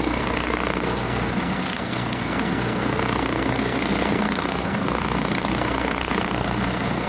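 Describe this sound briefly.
Chaocheng automatic cap visor sewing machine running steadily, its needle stitching around a cap visor held in the moving work clamp.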